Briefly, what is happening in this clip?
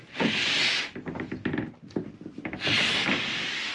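Removable wooden bulkhead panels of a Jeanneau Yachts 60's forward cabin slid along their tracks and stowed by hand.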